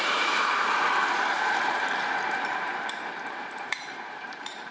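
Dark chilli sauce poured into hot oil and fried ginger in a stainless saucepan, sizzling and fading over a few seconds. A few light clicks of chopsticks against the pan come near the end.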